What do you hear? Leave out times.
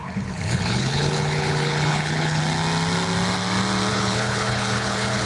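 Pickup truck engine held at high revs as the tyres spin and churn through deep mud.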